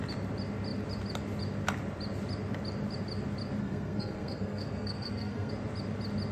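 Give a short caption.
Pet canaries pecking and hopping on newspaper in a wire cage, with a few sharp taps.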